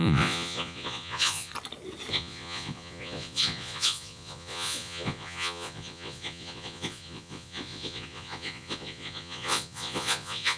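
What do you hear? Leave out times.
Close-miked chewing and biting of a ciabatta breakfast sandwich, with moist clicks and crunches throughout.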